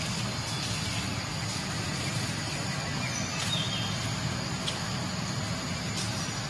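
Steady, high-pitched buzzing of insects, with a couple of short high chirps about halfway through and a few faint clicks over a low steady hum.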